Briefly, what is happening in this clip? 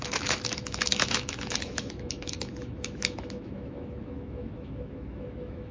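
Clear plastic packaging crinkling as it is handled, in several spells of rustling, over a faint steady hum.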